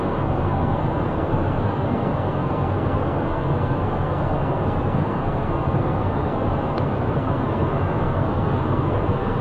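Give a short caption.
Steady cockpit noise of a Cessna Citation 501 in flight: the even rush of airflow over the cabin and the hum of its twin Pratt & Whitney JT15D turbofans.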